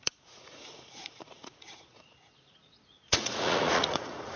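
A single shotgun shot from a Winchester SX3 semi-automatic about three seconds in: one sudden loud blast with a ringing tail of about a second, preceded by a sharp click shortly after the start.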